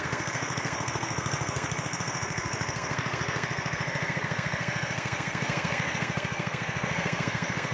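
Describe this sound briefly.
Small outboard boat engine running steadily at speed, with water rushing along the hull.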